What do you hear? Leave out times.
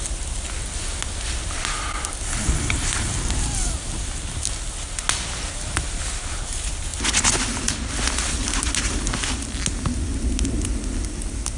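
Wood campfire burning, crackling with frequent irregular sharp pops over a steady hiss.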